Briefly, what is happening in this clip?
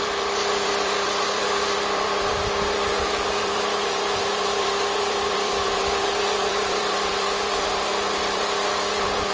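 Electric high-pressure washer running steadily: its motor and pump hum at a constant pitch under the hiss of the water jet on paving tiles, blasting off moss and algae.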